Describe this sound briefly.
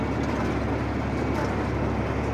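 John Deere 4020 tractor running steadily while pulling a New Holland 315 Hayliner small square baler through a hay windrow, heard from the tractor seat as a loud, continuous mix of engine and baler machinery.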